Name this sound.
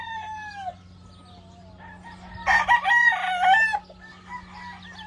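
rooster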